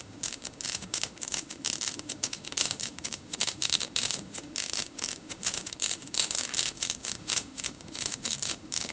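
Fingers pressing pink slime balls flat one after another, giving a fast run of crisp pops and crackles that stops abruptly near the end.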